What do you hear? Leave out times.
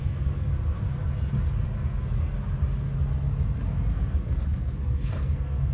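Engine idling steadily, a low, even rumble with no change in speed.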